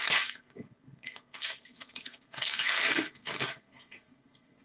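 Foil wrapper of a 2015-16 Fleer Showcase hockey card pack being torn open and crinkled, with the cards rustling as they are pulled out, in several short bursts.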